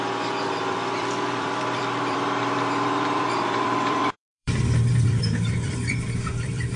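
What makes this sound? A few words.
tracked vehicle engine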